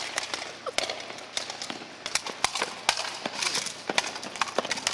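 Footsteps on pavement: a quick, irregular run of sharp taps and scuffs of shoes on asphalt as people run.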